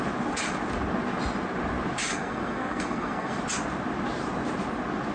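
Curtain rings sliding and scraping along a curtain rod in three short rasps, about a second and a half apart, as the curtain is pulled across, over a steady low rumble.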